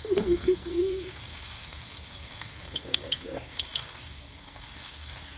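Chicken pieces sizzling on hot grill grates, a steady frying hiss of the meat's fat and juices. A few sharp light clicks come about two and a half to three and a half seconds in.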